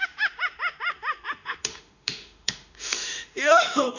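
A woman laughing in a quick run of about eight short "ha"s, then three sharp taps, and a louder breathy laugh near the end.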